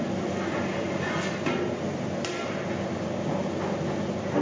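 Steady food-stall kitchen background noise with a few sharp knocks between about one and a half and two and a half seconds in, the last one the sharpest.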